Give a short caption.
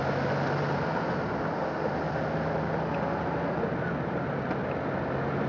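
MAN TGS 26.320 truck's six-cylinder diesel engine, heard from the cab, idling.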